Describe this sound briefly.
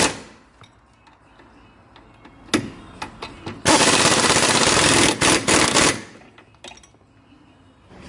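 Impact wrench hammering on the front lower-arm ball-joint bolt to run it up tight.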